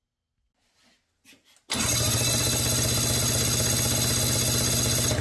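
Electric starter cranking a 1992 Ski-Doo Mach 1's two-stroke twin with both spark plugs out, so it spins fast and evenly for about four seconds, then stops. It is a spark test, cranking an engine with water in one cylinder.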